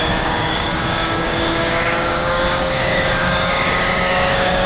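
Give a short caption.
SuperTigre .90 two-stroke glow engine of a radio-controlled model plane running in flight, a steady buzzing note whose pitch slowly rises and falls several times.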